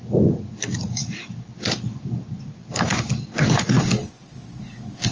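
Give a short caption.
Computer keyboard being typed on: quick runs of key clicks in several short bursts, with pauses between them.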